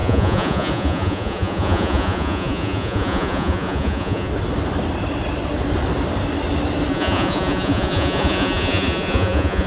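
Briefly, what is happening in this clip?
CSX freight train passing close.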